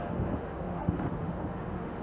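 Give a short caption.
Wind buffeting the microphone and water lapping around a capsized catamaran, over a steady low hum that fits a nearby motorboat engine.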